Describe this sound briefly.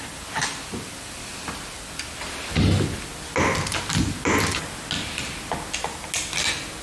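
Ratchet wrench clicking while screws are undone on a Vespa GS150 engine.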